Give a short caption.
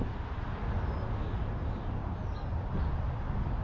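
Car driving: a steady low rumble of road, tyre and engine noise.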